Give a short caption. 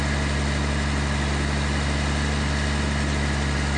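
Kässbohrer Pistenbully 600W Polar snowcat's diesel engine heard at the exhaust, running at a steady, unchanging speed with a deep, even note.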